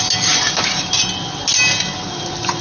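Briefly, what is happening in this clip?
A few sharp clinks of a spatula against a steel kadhai, over the faint sound of kachoris frying in oil.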